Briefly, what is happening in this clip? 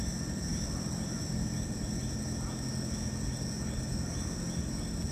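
Night-time insect chorus, a steady high-pitched trill.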